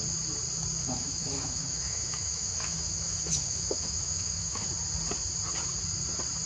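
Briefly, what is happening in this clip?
Steady, high-pitched chorus of insects, running unbroken, with a few faint scattered clicks and taps beneath it.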